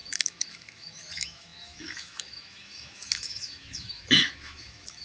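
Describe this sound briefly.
Small birds chirping now and then.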